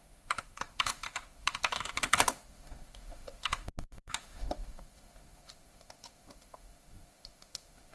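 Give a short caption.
Typing on a computer keyboard.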